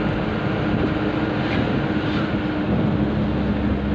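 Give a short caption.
Loaded cargo truck's diesel engine running under way, heard inside the cab over tyre and road noise, its pitch shifting a few times as it pulls.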